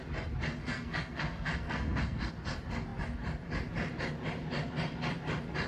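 Steam locomotive working as it approaches, its exhaust chuffing in rapid, even beats of about five a second over a low rumble.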